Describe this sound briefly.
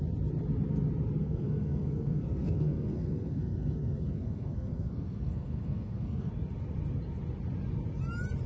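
Steady low rumble of cabin noise inside an Airbus A350-900 airliner in flight, the engine and airflow noise heard from a window seat by the wing.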